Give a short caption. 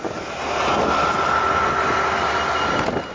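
Tractor engine running under load with a PTO-driven rotary bed former churning soil.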